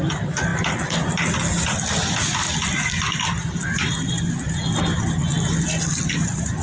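Rabbits chewing and tearing fresh grass and leaves: faint, scattered crisp clicks and crunches over a low steady hum.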